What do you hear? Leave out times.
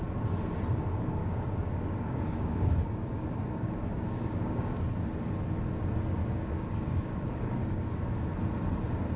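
Cabin noise of a Renault Laguna III cruising at motorway speed: a steady low rumble of tyres, wind and engine.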